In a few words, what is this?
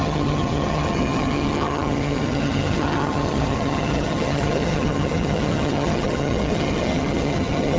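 passenger train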